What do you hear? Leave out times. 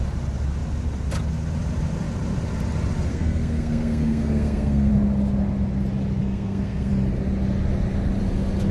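Toyota Dolphin motorhome's engine running at idle with a steady low hum.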